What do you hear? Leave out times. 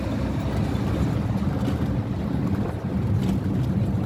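Steady road traffic and engine noise.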